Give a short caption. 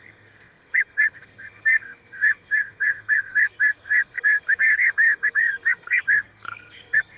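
A group of European bee-eaters calling, short purring 'prruip' calls repeated again and again.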